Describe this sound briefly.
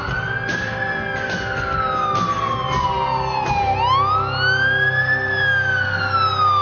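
Fire-department district chief vehicle's siren sounding a slow wail.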